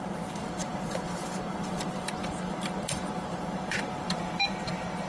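Texas Instruments Portable Professional Computer running with a steady hum while its floppy drive loads a boot disk, with light ticking throughout. Two sharp clicks come about three and four seconds in, and a short beep about four and a half seconds in.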